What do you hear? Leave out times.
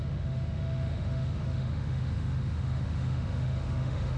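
Freight train led by two diesel locomotives approaching and passing close by: a steady low rumble that grows gradually louder as they draw near.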